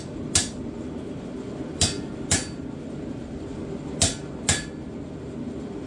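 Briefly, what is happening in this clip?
Blacksmith's hand hammer striking hot steel on an anvil, forging a pipe tomahawk from a black powder rifle barrel.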